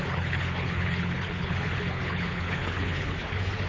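A pontoon boat's motor running steadily at low speed, a low hum, under an even hiss of water.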